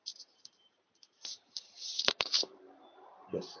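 Short scratchy rustles and two sharp clicks close to a headset microphone, with a man's voice starting near the end.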